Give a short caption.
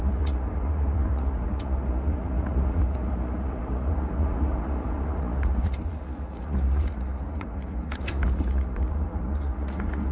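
A car driving, heard from inside the cabin: a steady low engine and road rumble, with scattered light clicks and rattles.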